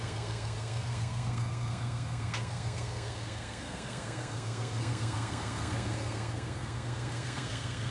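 Steady low drone of an idling motor vehicle engine, dipping briefly about halfway through. A short click comes about two seconds in.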